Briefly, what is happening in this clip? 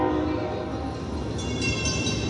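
Train sounds from a projection show's soundtrack.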